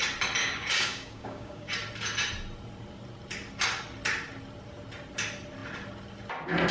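Metal clinks, knocks and scrapes of bolt hardware being fitted by hand through a wooden wheelbarrow handle and its steel brace bracket, with a longer, louder scrape near the end.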